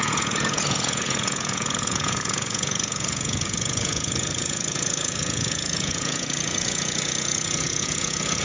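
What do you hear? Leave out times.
Motorcycle engine running steadily while riding along a road.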